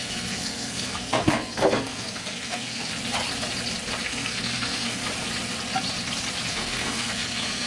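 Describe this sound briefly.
Vegetables sizzling in hot oil in a wok as they are stir-fried, a steady hiss broken by a few short knocks of stirring.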